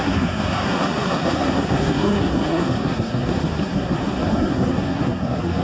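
Freight cars of an ore train rolling past at speed: a steady low rumble of steel wheels on rail.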